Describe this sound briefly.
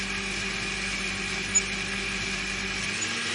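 Electric blender motor running steadily with a pitched whirring hum.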